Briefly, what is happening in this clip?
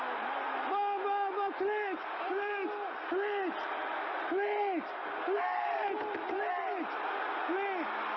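A crowd shouting over a steady din, with many short shouts that rise and fall in pitch, breaking in one after another.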